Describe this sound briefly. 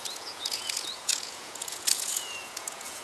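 Birds chirping outdoors in short calls over a steady background hiss.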